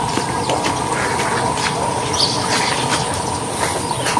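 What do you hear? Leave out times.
Rural outdoor ambience: scattered short bird chirps over a steady high insect drone.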